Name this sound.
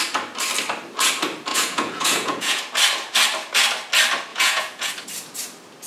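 ratchet wrench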